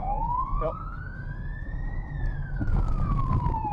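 Police car siren wailing, sweeping slowly up in pitch and back down over about four seconds, heard from inside the pursuing police car over engine and road noise. A louder rush of noise comes about three seconds in.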